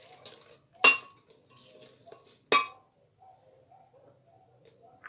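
Two sharp, ringing clinks of dishware about a second and three seconds in, as chopped bell peppers are tipped from a plate into a glass blender jar, with faint handling noise between.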